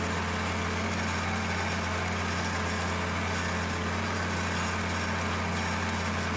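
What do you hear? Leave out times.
Farm tractor engine running at a steady, even speed under load while pulling a plough, heard close from the driver's seat beside the exhaust stack.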